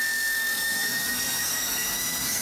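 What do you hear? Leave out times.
General Electric F110-GE-100 turbofan running on a test stand: a loud rushing roar with a steady high whine.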